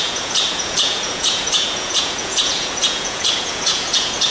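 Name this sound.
chirping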